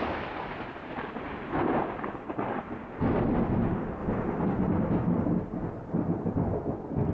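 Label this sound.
thunderstorm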